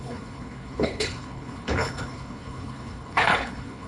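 Dishes and cutlery clinking and knocking at a kitchen counter, a few short separate clinks, the loudest near the end.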